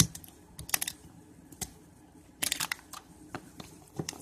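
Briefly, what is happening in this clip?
Fingers picking at and peeling the tamper-seal stickers off a smartphone's cardboard box and handling the box. Scattered sharp clicks and scratches.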